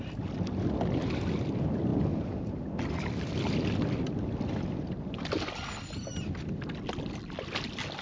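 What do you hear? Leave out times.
Wind on the microphone and choppy water slapping a kayak hull, with repeated sharper splashes.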